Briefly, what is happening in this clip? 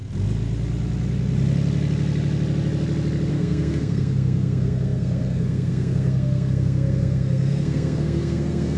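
Pickup truck engine running steadily under load while the truck is winched out of soft ground, its pitch stepping up and down several times.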